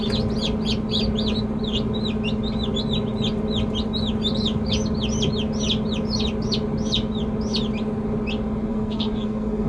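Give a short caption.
Newly hatched chicks peeping in an incubator: rapid runs of short, high cheeps, some louder than others, over a steady low hum.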